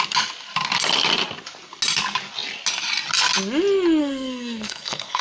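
Hard plastic toy food pieces clicking and clattering against each other and a toy bowl as they are handled. About three and a half seconds in, a person's voice makes one drawn-out sound that falls in pitch.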